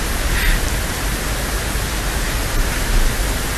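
Steady hiss of background noise, even throughout, with no other distinct sound.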